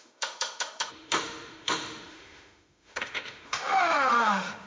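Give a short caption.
Hand tools knocking and clicking on the steel drive-shaft yoke under a semi truck.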